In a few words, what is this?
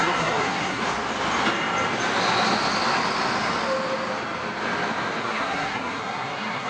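bell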